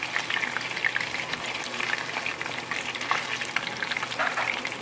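Battered chicken thigh pieces frying in hot oil in a pan: a steady sizzle with a dense stream of small crackles and pops, kept over medium heat so the coating crisps slowly.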